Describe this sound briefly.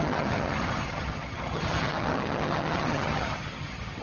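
Small ocean waves breaking and washing up a sandy beach.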